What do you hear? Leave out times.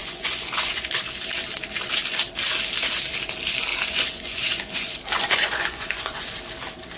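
Small plastic bags of diamond-painting drills crinkling and crackling as they are handled and grouped, almost without pause.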